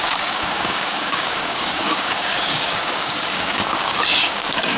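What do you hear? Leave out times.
Steady rushing of running water like a stream.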